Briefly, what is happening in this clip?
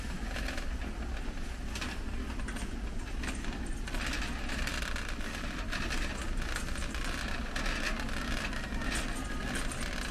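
Warehouse-store ambience: a steady low rumble with frequent light clicks and rattles, and faint voices in the background.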